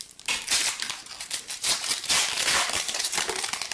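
Foil wrapper of an Upper Deck hockey card pack tearing open and crinkling as it is peeled off the cards. The crackling is loudest about half a second in and again from about two to three seconds in.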